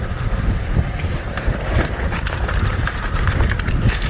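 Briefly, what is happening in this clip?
Wind buffeting the microphone over the noise of a mountain bike descending a dirt trail, with tyre rumble and frequent clicks and rattles from the bike.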